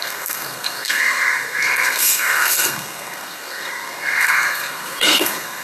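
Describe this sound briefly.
Steel plate and bowl clinking and scraping while rice and vegetables are eaten by hand and greens are tipped from the bowl onto the plate.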